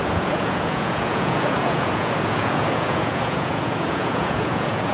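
Steady rush of wind and small waves at the shoreline, with wind buffeting the microphone.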